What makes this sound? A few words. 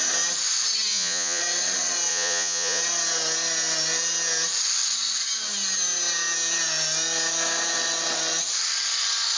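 angle grinder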